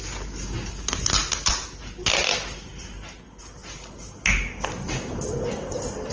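Clear sticky tape pulled off its roll and wrapped around plastic drinking straws: a few sharp clicks about a second in, then short ripping sounds, the loudest a little after two seconds and another past four seconds.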